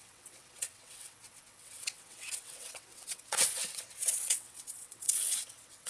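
Fresh callaloo leaves and stems being handled and stripped by hand: irregular crisp rustles and tearing, with the loudest bursts around the middle.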